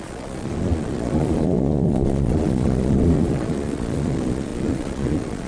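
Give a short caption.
Strong wind blowing through oil palm trees and rumbling on the microphone.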